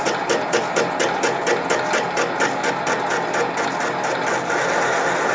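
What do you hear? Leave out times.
Mini lathe taking a light facing cut on a spinning crank at about 250 rpm.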